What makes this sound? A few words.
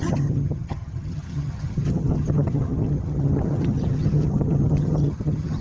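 wind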